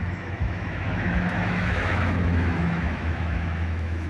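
A passing vehicle: its noise swells to a peak about two seconds in, then fades away.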